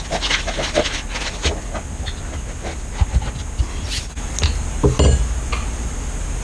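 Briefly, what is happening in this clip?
Light clicks and taps from handling fly-tying materials and tools at the vise.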